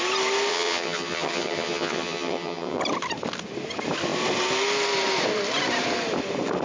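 Nissan Patrol TB48 straight-six petrol engine revving twice as the SUV rocks back and forth in deep snow, each rise in pitch carrying a hiss of spinning tyres and spraying snow. A short clatter comes about two and a half seconds in and again near the end.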